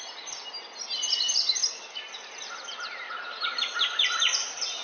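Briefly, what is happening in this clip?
Wild birds singing and chirping, with repeated fast trills that fall in pitch and a few short held whistles, over a faint outdoor hiss.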